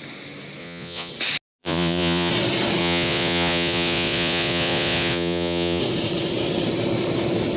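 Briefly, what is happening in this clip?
Compressed-air paint spray gun hissing as it sprays paint onto a headlight housing.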